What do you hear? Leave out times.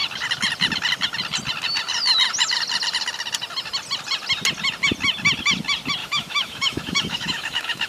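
Southern lapwings (teros) giving their harsh alarm call.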